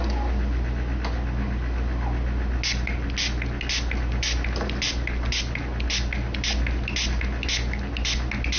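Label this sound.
spray bottle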